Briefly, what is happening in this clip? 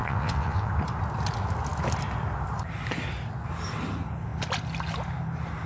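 Steady faint hum of distant freeway traffic, with scattered small clicks and ticks close by.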